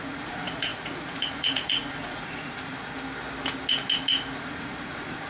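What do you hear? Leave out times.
Spoon and kitchen utensils clinking against containers and the pan as turmeric powder is added, in short clusters of a few clinks.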